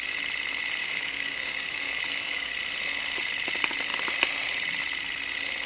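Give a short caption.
Film projector running: a steady, fast mechanical clatter and whir.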